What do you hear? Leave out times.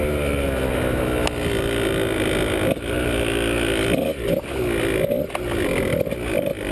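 Dirt bike engine running under hard riding, its pitch climbing again and again as the rider accelerates through the gears and falling back as he eases off.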